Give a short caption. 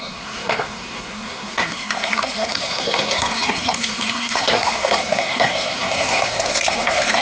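Water running and splashing, growing louder, with scattered small clicks.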